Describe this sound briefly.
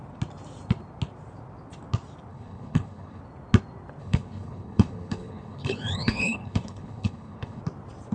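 Basketball dribbled on an outdoor court.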